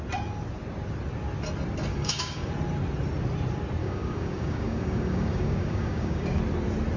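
A few light metallic clinks about two seconds in as the steel blade shaft and fittings of the tiller are handled, over a steady low rumble of a vehicle engine that grows louder toward the end.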